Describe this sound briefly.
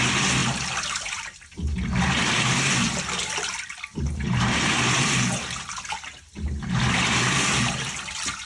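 LG Turbodrum WTR807 top loader agitating a load.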